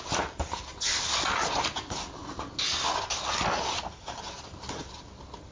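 Pages of a hardback book turned by hand: a few soft paper rustles in the first four seconds, then almost nothing.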